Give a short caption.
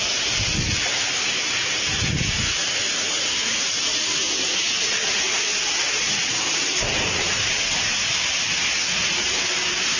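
Rainwater pouring through a leaking roof and splashing down a concrete stairwell: a steady, hissing rush of falling water. A few dull low thumps sound over it.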